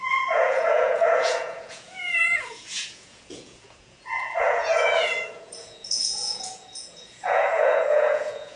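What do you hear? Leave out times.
A dog and a cat meeting.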